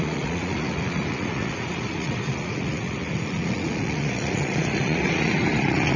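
Engine of an approaching intercity bus running over steady street traffic noise, growing gradually louder as it nears.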